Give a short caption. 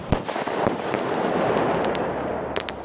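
Homemade nine-shot 25 mm firework cake firing.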